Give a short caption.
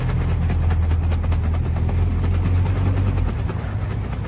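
Road traffic.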